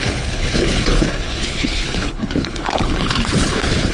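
Objects being handled and moved about: scattered knocks, clatters and rustling, with a louder knock about three seconds in.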